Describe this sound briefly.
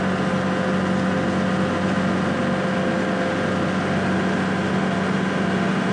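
Ferry boat's engine running steadily under way, heard on board: a constant low drone with a steady hum that never changes in pitch.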